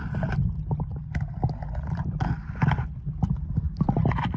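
Underwater sound in a swimming pool: a steady low muffled rumble with scattered clicks and knocks. It cuts off suddenly just before the end.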